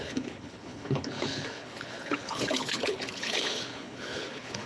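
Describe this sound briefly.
Water sloshing and splashing with scattered knocks and clatter against a small fishing boat's hull, as bass are handled in the livewell while a smaller fish is culled.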